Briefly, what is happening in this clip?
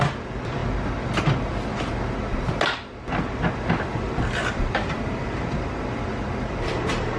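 Scattered, irregular clicks and knocks of a hand tool against the metal and plastic parts of a Tesla Model S door, as its door handle is adjusted and the handle's mounting screws are snugged down, over a steady low hum.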